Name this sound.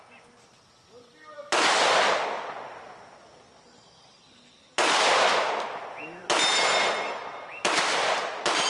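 pistol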